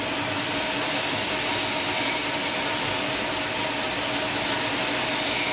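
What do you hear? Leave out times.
Paper roll production line running: steady machinery noise with a constant hum.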